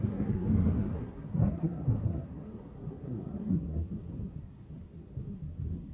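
Rolling thunder rumbling, swelling again about a half and one and a half seconds in, then slowly dying away.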